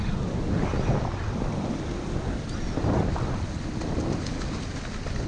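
Wind buffeting the microphone, with sea water washing and churning against the jetty wall below.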